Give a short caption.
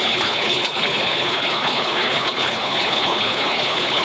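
John Deere 4020 tractor's six-cylinder engine running steadily under load while pulling a PTO-driven 1408 rotary cutter mowing grass. The cutter's rotary blades add to the running noise, with a couple of faint clicks.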